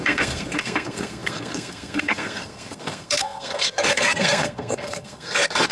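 Hydraulic floor jack being worked under a truck on a concrete floor: a string of irregular clicks, scrapes and metal knocks as it is pumped up against the frame.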